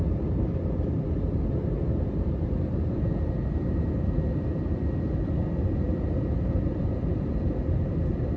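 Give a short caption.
Steady cabin rumble inside an Airbus A320-200 airliner during descent: engine and airflow noise heard from a window seat. It stays low and even throughout.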